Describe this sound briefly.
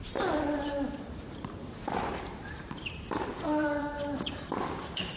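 Tennis rally on a hard court: repeated racket strikes on the ball and ball bounces, with players grunting on their shots and shoes squeaking.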